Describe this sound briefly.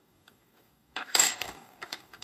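Clicking and crinkling of a clear plastic sticker sheet and small craft pieces being handled on a tabletop.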